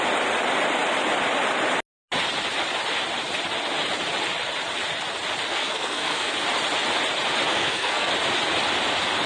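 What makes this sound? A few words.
rain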